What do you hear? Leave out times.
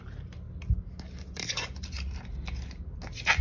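Thin plastic slime cup and its snap-on lid being pried apart and squeezed, giving irregular clicks and crackles, with sticky slime tearing and squelching as it is pressed out into a metal pot. A few duller thumps stand out among the clicks.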